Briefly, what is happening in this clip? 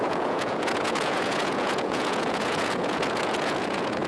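Small boat's outboard motor running steadily at speed, with wind buffeting the microphone.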